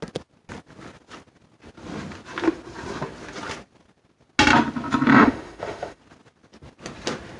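Handling noises at a bowl: a plate used as a lid is lifted off a plastic mixing bowl, with a loud clatter about halfway through as it is set down on the counter, then a spatula scrapes and stirs through the thick, freshly cooked soap in the bowl in a run of short strokes.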